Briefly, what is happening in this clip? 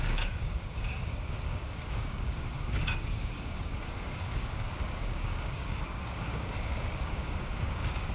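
Wind buffeting the microphone of a camera on a moving bicycle, a steady low rumble mixed with tyre noise on pavement. There are four short sharp clicks.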